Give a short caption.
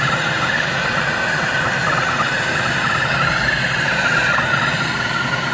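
Handheld gas torch flame hissing steadily while it heats a copper-to-aluminium refrigerator tube joint for brazing with flux-cored aluminium rod.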